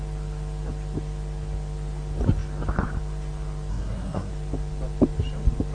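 Steady electrical mains hum from the sound system, with scattered knocks and rustles of a microphone being handled and passed along, the loudest about two and a half seconds in and again near the end.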